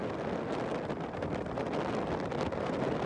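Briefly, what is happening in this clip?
Steady wind rushing over the microphone together with a continuous engine drone and road noise from a motorbike in motion.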